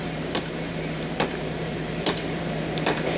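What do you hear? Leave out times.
Mallet tapping aluminum sheet on a forming block held in a vise, crimping a formed angle.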